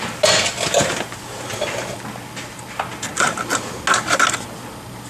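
Small steel hardware (bolt, washer, screwdriver) clinking and tapping against a suspension bracket as it is worked into place by hand. There is a sharp knock about half a second in and another near one second, then a cluster of light clinks later on.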